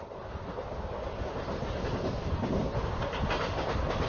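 Passenger train coaches running at speed on the track, the wheels clacking over rail joints. The running noise grows steadily louder, and the clacks come thicker and sharper in the second half.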